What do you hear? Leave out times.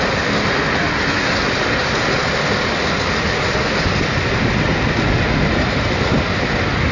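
Steam-hauled passenger train, led by the steam locomotives Tornado (an LNER A1 Pacific) and King Edward I (a GWR King class), passing close by: a steady rumble of the engines and coaches on the rails.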